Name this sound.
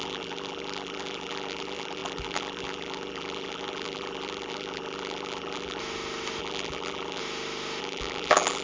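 impact wrench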